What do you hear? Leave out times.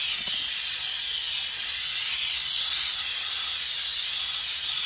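Grant's handheld steam cleaner blasting steam through its flexible hose and brush nozzle against a wheel rim.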